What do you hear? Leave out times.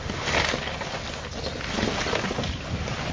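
Jeep Wrangler engine running under load as it crawls up a loose rocky hill climb, tyres scrabbling and crunching over rock with scattered knocks. Wind buffets the microphone.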